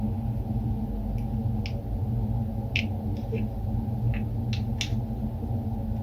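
Small sharp clicks from a diamond-shaped BMW plastic remote key as it is handled and its buttons pressed: about eight irregular clicks in the middle few seconds. A steady low hum runs underneath.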